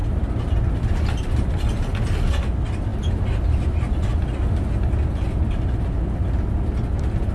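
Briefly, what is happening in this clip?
Steady low rumble of a 40-seat coach bus's engine and tyres, heard from inside the cabin as it drives along at an even speed.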